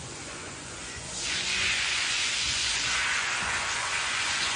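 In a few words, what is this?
hose spray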